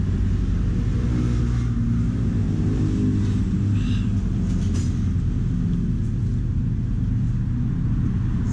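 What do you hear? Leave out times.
Steady low rumble of road traffic, with a few faint short clicks.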